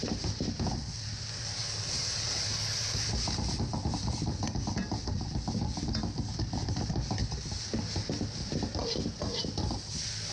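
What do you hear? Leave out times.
Bean sprouts and julienned carrot stir-frying in a wok: a steady sizzle over a low hum, with a steel wok ladle scraping and clinking against the wok many times as the vegetables are tossed.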